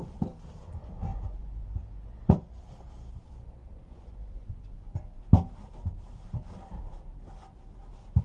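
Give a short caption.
Rubbing of a wet wipe over a lawnmower engine's recoil starter housing as it is cleaned, with a few sharp knocks as the metal part is handled and set against the wooden table.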